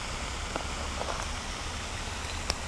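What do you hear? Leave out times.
Steady splashing hiss of a pond fountain spraying water, with a few faint clicks from a backpack being handled.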